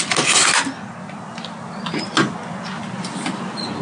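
Plastic packaging bag crinkling and rustling in a quick flurry as it is handled, then a single sharp click about two and a half seconds in.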